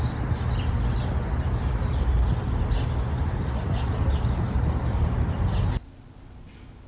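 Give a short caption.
Outdoor ambience.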